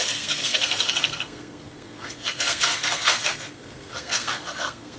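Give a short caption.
A clear plastic bag of cremated remains crinkling and rustling in gloved hands, in several short bouts with small clicks between, over a faint steady hum.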